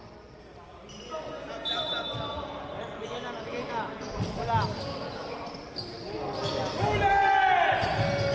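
Basketball bouncing on an indoor hardwood court during play, with short squeaks and voices calling on court. It starts quiet and grows busier and louder from about a second in, and again near the end.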